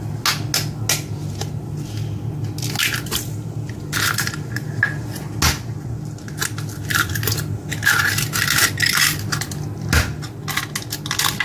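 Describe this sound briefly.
Eggs being cracked one after another against a stainless-steel mixing bowl.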